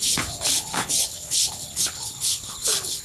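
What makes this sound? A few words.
kneading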